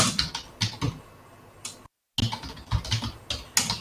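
Typing on a computer keyboard: a quick run of key clicks, a pause, then another run of clicks. The audio cuts out completely for a moment about two seconds in.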